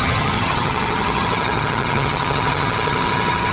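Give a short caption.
Farm tractor engine running steadily while its front-end loader lowers and raises the bucket on hydraulics. The engine note changes a few times as the loader is worked.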